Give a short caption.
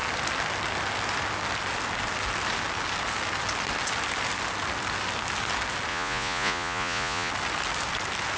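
Light rain pattering steadily on an umbrella overhead, a soft even hiss.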